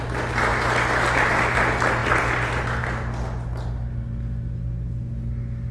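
Audience applauding for about three and a half seconds, then dying away, leaving a low steady hum.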